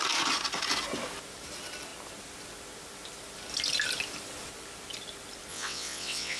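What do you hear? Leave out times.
Malt-filled cloth bag being kneaded and squeezed in a glass bowl of water, squishing and sloshing, with water dripping and trickling out of the cloth: malt water being extracted for sikhye.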